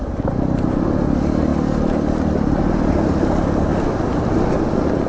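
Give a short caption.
Yamaha motorcycle engine running steadily as the bike wades through a shallow river, with water splashing around the wheels.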